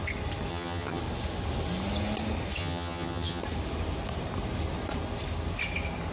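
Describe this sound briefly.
Tennis ball being struck by racquets and bouncing on a hard court during a serve and rally.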